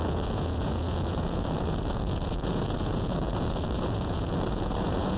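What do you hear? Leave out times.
Blade 350 QX quadcopter's brushless motors and propellers whirring steadily, heard loud and close through the camera mounted on the drone.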